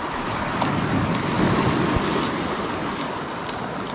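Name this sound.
ocean waves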